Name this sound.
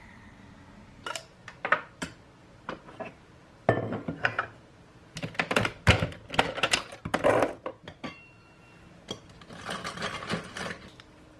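coffee machine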